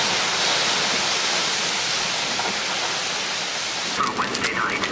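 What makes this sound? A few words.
rain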